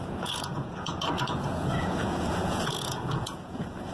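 Socket ratchet wrench clicking irregularly as it is worked on the tensioning bolt of a mobile home tie-down strap head, turning the bolt until its square section seats in the square slot.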